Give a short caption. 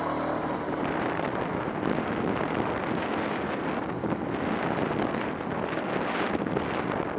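Linhai ATV engine running while the quad ploughs through shallow water, its wheels throwing up spray.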